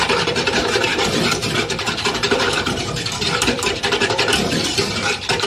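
A whisk beating quickly round the inside of a saucepan, mixing cold milk with flan powder, sugar and starch: a steady, rapid scraping and swishing.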